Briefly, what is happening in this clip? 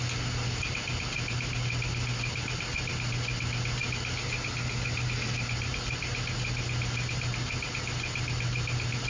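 Malfunctioning hard drive running with its cover off.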